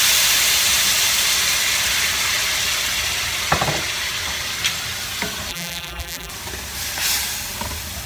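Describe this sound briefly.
Red wine sizzling and hissing as it deglazes a hot cast iron skillet, the sizzle slowly dying down.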